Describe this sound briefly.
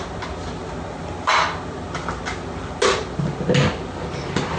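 Scattered clicks, taps and knocks of small makeup items being picked up and put down.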